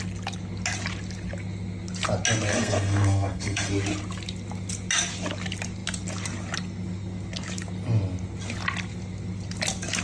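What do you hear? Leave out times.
Wet sloshing and clinking of a bowl as fish is mixed into an egg-and-masala marinade, with scattered small clicks, over a steady low hum.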